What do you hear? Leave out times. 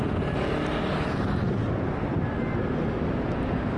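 Steady city road traffic: car engines and tyres passing.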